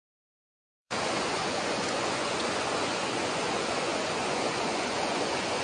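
Total silence for about a second, then the sound cuts in suddenly: the steady rushing of a rocky mountain stream's rapids.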